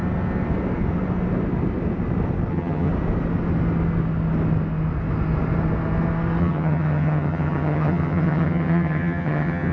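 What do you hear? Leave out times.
Motorcycle engine running at a steady highway cruise, with road and wind noise over the microphone.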